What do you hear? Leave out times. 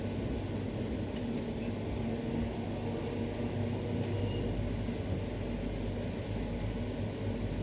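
Queensland Rail electric multiple unit (Walkers-built EMU with ASEA propulsion) heard from inside the passenger car while running: a steady rumble of wheels and traction equipment.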